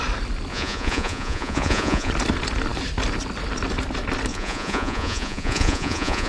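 Mountain bike riding fast down a dry dirt singletrack: a steady rush of tyres on dirt and wind, with frequent clicks and rattles from the bike over bumps.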